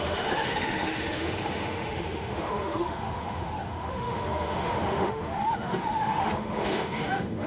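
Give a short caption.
Electric motors and geared drivetrains of RC scale crawler trucks whining, the pitch rising and falling as the throttle changes while they crawl over rocks and leaf litter.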